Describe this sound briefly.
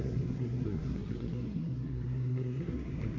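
Allis-Chalmers 712H garden tractor engine running steadily.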